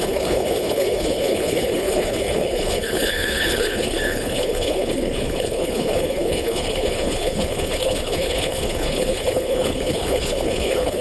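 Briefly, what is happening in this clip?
Steam locomotive S 33-037 running along the line at a steady speed: a continuous rumble and clatter of wheels, rods and motion on the rails.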